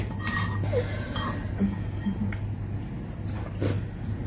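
Metal spoons clinking and scraping against ceramic bowls while eating, a handful of separate sharp clinks spread through.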